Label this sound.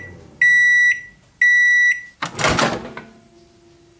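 microwave oven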